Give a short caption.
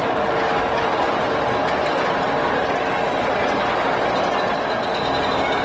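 Arrow mine-train roller coaster running on its tubular steel track, a steady loud rumble with a thin steady whine running through it.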